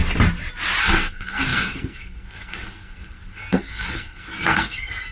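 Unpacking the wooden frame parts of a flat-pack chair from their cardboard box: rustling and scraping of cardboard as the pieces are handled, then two sharp knocks of wood about a second apart later on.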